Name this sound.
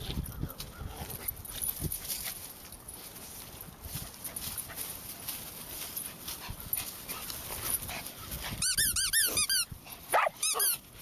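dog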